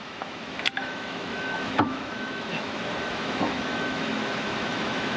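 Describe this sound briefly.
Hammer tapping on a 27 mm socket held against the inner race, driving the wheel hub home into a new rear wheel bearing.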